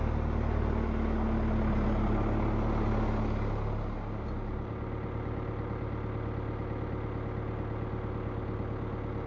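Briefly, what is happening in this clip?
A New Holland TL100 tractor's Iveco 3.9-litre four-cylinder diesel engine running.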